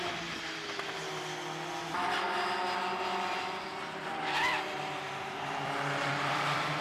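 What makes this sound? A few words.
race car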